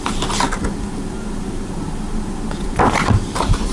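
Paper flashcards being handled: faint rustles early on, then a quick cluster of soft clicks and taps about three seconds in.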